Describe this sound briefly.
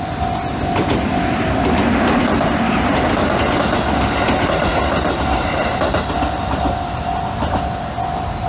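Japanese railway level-crossing alarm ringing its steady pulsing bell while an electric train passes through the crossing.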